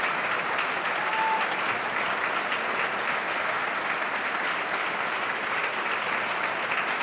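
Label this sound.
audience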